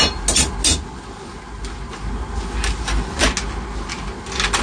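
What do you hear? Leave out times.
Irregular clinks and clicks of small aluminium heatsinks and metal parts being handled and set down on a wooden workbench, mixed with the handling of plastic blister packaging.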